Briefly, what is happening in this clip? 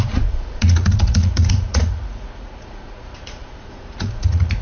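Typing on a computer keyboard, in several short bursts of keystrokes separated by pauses.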